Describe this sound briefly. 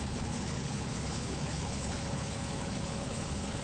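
Cabin noise inside a 2012 Gillig Low Floor city bus under way: a steady engine drone mixed with road noise.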